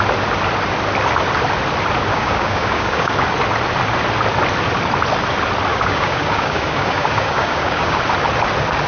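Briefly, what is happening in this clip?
Steady rushing outdoor background noise.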